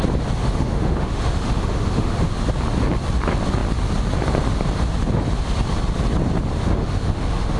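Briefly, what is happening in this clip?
Wind buffeting the microphone of a camera mounted on a paramotor in flight, a loud steady rumble.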